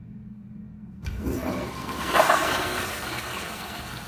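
Commercial flushometer toilet flushing: a sudden rush of water starts about half a second in, is loudest around two seconds in, then fades steadily as the bowl empties and refills.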